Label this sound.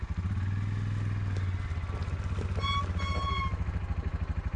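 ATV engine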